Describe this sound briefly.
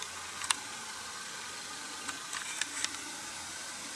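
Steady hiss of recording noise, with a few sharp clicks.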